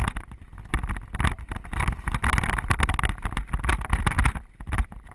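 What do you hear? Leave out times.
Wind buffeting a mountain biker's helmet- or body-mounted camera microphone as the bike rolls over rocky dirt singletrack, with steady rattling and knocking from the bike and tyres on the stones.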